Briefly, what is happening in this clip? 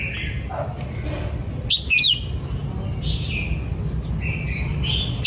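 Red-whiskered bulbul singing.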